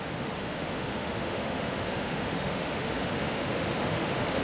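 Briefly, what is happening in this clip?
Creek water spilling over a low dam, a steady rushing sound.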